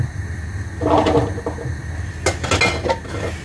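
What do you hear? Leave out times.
Countertop electric blender grinding a spice paste of garlic, onion, ginger and shallots.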